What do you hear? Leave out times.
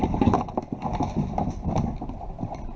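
Sea water sloshing and slapping against the plastic hull of an Escualo fishing kayak, with frequent knocks and clatter of fishing gear being handled and stowed in the hull.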